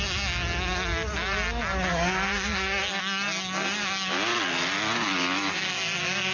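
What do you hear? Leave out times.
Dirt bike engine revving on a motocross track, its pitch rising and falling again and again with the throttle.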